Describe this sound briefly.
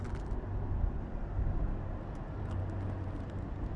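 Wind buffeting the microphone.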